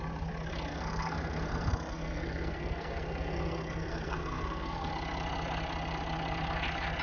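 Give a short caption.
Ford farm tractor's diesel engine idling steadily with a cultivator hitched, a constant low hum.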